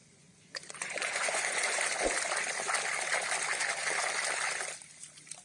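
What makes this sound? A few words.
water splashing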